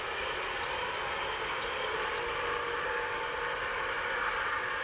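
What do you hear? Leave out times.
Several 3-rail O-scale model trains running at once: the steady whir of their motors and the rolling rattle of metal wheels on the track, with no break or change.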